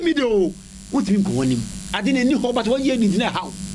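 Two men talking, with short pauses, over a steady low electrical buzz.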